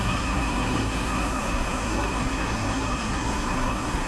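The 49cc engine of a Motoped Survival Bike motorized bicycle running steadily at cruising speed, with wind rushing over the microphone.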